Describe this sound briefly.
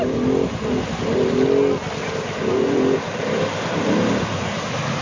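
ATV engine revving in repeated short bursts, its pitch rising and falling, as the machine churns through a deep mud hole.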